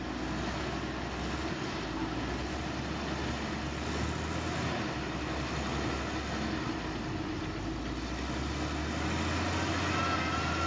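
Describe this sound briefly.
Heavy diesel road-construction machinery running steadily.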